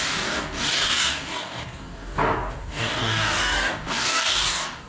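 Sandpaper rubbed by hand over wood in long, uneven back-and-forth strokes, about three of them, with a short sharp click near the end.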